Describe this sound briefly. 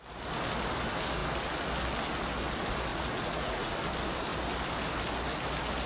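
Heavy tropical rain pouring onto a street: a loud, steady hiss of rain on pavement and roofs.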